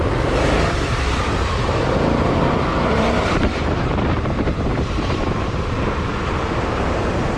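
Steady wind rush on the microphone over the engine and road noise of a BMW bike being ridden two-up.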